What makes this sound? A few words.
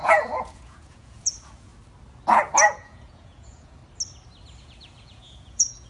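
dog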